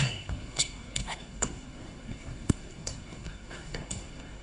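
Irregular small metal clicks and taps from a Makarov pistol's slide and firing pin being handled by hand during reassembly, the loudest click just after the start.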